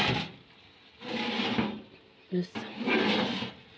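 Metal baking tray scraping along the oven rack as it is slid out of a gas oven, in three or four separate pulls.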